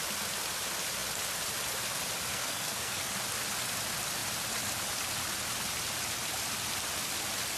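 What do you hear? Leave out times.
Water falling in thin streams and sheets over an artificial rock waterfall fountain and splashing into the pool below: a steady hiss of falling water.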